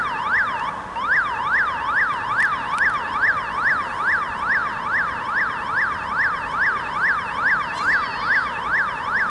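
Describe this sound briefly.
Emergency vehicle siren on its fast yelp setting.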